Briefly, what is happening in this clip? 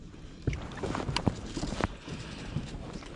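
Water slapping and splashing against a small boat's hull as it moves, in uneven bursts and thumps, with wind buffeting the microphone.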